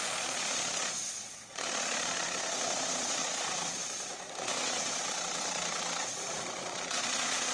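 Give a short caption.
Wood chipper running under load as mesquite (Prosopis juliflora) branches are fed in, a loud dense shredding and chip-blowing noise over the steady run of the engine driving it. The noise drops back briefly several times, as the feeding pauses between branches.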